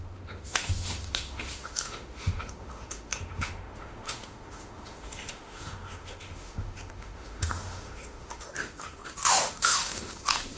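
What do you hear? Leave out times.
Eating sounds: repeated bites and chewing with crunches and wet mouth clicks.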